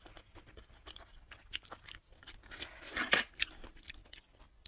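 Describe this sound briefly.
Close-miked chewing and biting of food, with irregular crunches and mouth clicks.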